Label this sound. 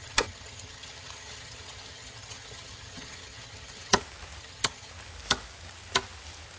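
machete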